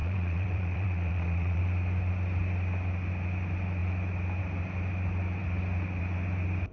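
Outboard motor running steadily at cruising speed on a fishing boat under way, a loud low drone over the rush of water and wind. It stops abruptly near the end.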